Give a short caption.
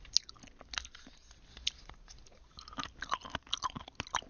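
Close-miked eating of Nanaco pudding with chewy coconut jelly pieces: chewing and mouth sounds made of many small, irregular sharp clicks, with a plastic spoon scooping from the plastic cup.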